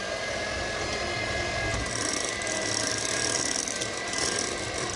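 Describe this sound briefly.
Moulinex electric hand mixer running, its twin beaters whipping cream cheese frosting in a glass bowl.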